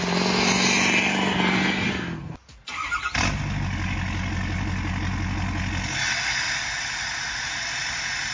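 A pickup engine held at high revs through a tyre-smoking burnout, cut off sharply. Then a 2015 Ford F-250's 6.7 L Powerstroke V8 turbo diesel on its factory tune comes in abruptly. It runs louder for about three seconds, then settles to a steady idle.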